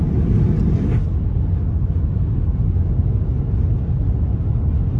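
Steady low road and engine rumble heard from inside a moving truck's cab, with a lighter hiss that drops away about a second in.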